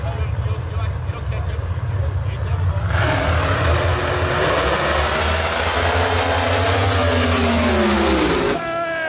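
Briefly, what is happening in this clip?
Drag racing cars making a pass at full throttle.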